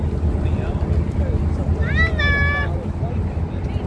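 Outdoor beach background of steady low rumble. About two seconds in comes one high-pitched call that rises at its start and then holds for about a second.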